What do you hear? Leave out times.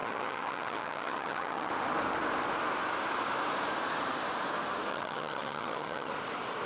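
Busy city street traffic noise: a steady rush of cars passing.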